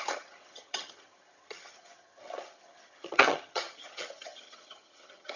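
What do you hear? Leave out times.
Scattered clicks, taps and rustles of a collectible vinyl figure being handled and taken out of its cardboard box and plastic packaging.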